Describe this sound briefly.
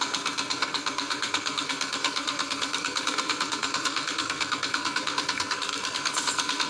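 SEL Junior 1530 toy steam engine running slowly.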